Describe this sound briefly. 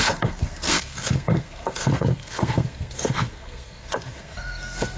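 Kitchen knife and cleaver chopping onions and lamb meat on a wooden cutting board.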